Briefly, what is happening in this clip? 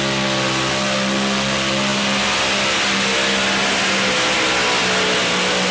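Modified pulling tractor's engines held at full throttle as it drags the weight-transfer sled, a loud, steady, unbroken engine sound that comes in suddenly.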